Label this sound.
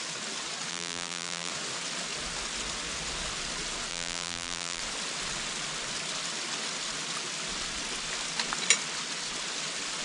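stream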